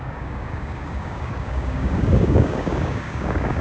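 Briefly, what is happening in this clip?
Steady road and wind noise heard from inside a moving car on a freeway: a low rumble of tyres and engine under a hiss of air. It shifts abruptly in level and tone several times.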